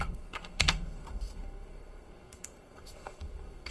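Typing on a computer keyboard: an irregular run of single keystrokes with short pauses between them.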